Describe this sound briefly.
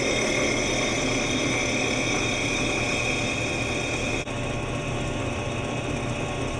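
Ryobi drill press running steadily, its Milwaukee glass drill bit grinding a hole through a plate, with a constant high whine.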